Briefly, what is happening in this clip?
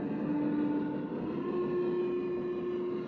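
Lionel Visionline Class A O-gauge model steam locomotive running on the track with its onboard sound system.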